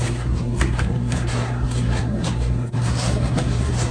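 Paper towels rustling faintly as they are pressed onto shredded zucchini and peeled off again, blotting out its moisture, over a low steady hum.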